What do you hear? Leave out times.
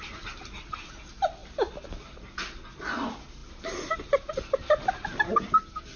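A fawn pug making repeated short vocal sounds, some in quick runs of several calls in a row, with light clicks between.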